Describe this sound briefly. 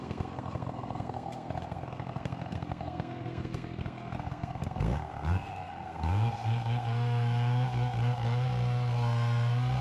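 Two-stroke chainsaw cutting a dead coconut palm trunk.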